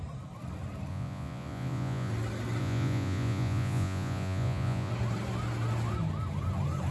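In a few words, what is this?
monster truck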